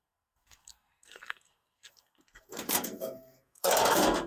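Sheet-metal hood panel of a Ford 8N tractor being lifted and handled: a few faint ticks, then metal scraping and rattling with some ringing about two and a half seconds in, and a louder scrape near the end.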